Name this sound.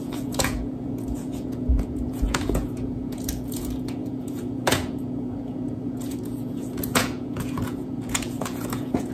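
flash cards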